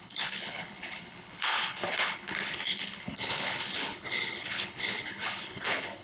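Kitchenware clattering on a tabletop as a toddler handles it: scattered clicks and knocks, with one sharp knock nearly one and a half seconds in.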